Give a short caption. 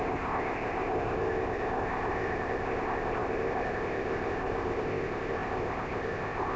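Jet engines of a McDonnell Douglas MD-83, its two rear-mounted Pratt & Whitney JT8D turbofans running as a steady whine made of several tones, heard from a distance.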